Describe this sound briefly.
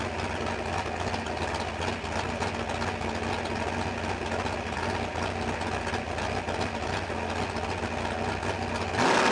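Super Stock drag car's engine idling steadily, heard from inside the cabin.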